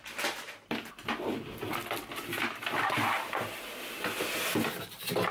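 Cardboard box scraping and rustling as it is handled and slid up off a plastic-wrapped figure box, with a few sharp knocks of cardboard being handled.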